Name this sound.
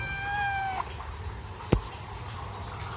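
cat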